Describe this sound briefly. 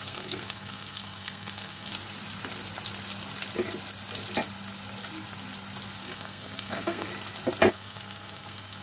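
Chopped onions sizzling in hot oil with whole spices in a nonstick frying pan, stirred with a spatula. A few sharp knocks against the pan.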